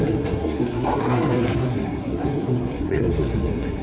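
Bowling alley din: the steady low rumble of bowling balls rolling down the lanes, with one sharp thud about three seconds in.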